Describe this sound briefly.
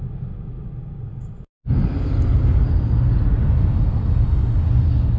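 Car engine running low and steady, heard from inside the cabin.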